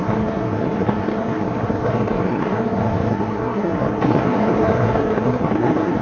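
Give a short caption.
Parrot Disco fixed-wing drone's electric motor and pusher propeller whining in flight, with wind rushing over the airframe.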